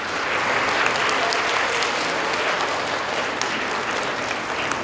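Audience applauding, many people clapping steadily, thinning out near the end.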